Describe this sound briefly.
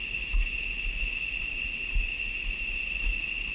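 Steady high-pitched drone of insects in tropical forest, with a few dull low thumps from footsteps on a plank suspension bridge.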